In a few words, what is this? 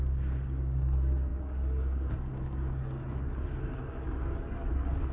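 wind noise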